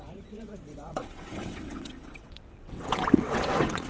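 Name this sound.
water splashing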